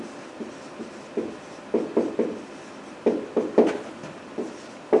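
Marker pen writing on a whiteboard: clusters of short strokes as letters are drawn, with pauses between words.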